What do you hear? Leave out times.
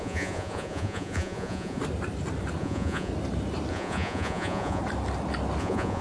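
A person chewing a mouthful of rice and adobo squid eaten by hand.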